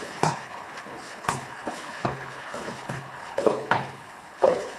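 Small wooden drawers being slid into a wooden chest of drawers and knocking home, a run of about a dozen sharp wooden knocks, each with a brief low ring, loudest near the end.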